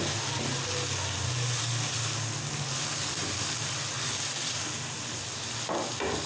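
Diced kaddu and tomatoes with spices sizzling in hot oil in a frying pan while being stirred with a wooden spatula. Two short knocks come about five and a half seconds in.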